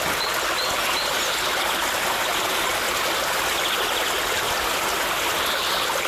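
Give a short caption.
Waterfall splashing onto rock: a steady, even rush of falling water.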